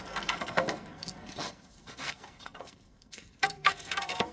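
Hollow green bamboo poles knocking and scraping as they are handled and cut with a hand pruning saw. The knocks ring briefly and come in irregular clusters, about a second in and again near the end.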